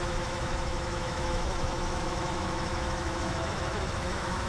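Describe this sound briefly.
DJI Mavic 2 Pro quadcopter flying low, its propellers making a steady buzzing hum whose pitch wavers slightly a few times as it changes speed and direction.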